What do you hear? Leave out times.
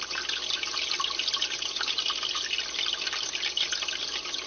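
Aquarium water trickling and splashing steadily, a filter's running water, with many small drips and a few sharper plinks.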